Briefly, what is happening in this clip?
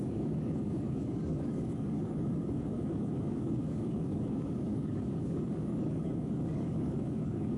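Steady cabin noise inside an Airbus A320 climbing after takeoff: engines and rushing air blend into a dense, even low rumble that does not change.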